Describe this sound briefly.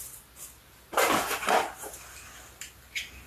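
Cardboard product box and plastic packaging being handled and opened.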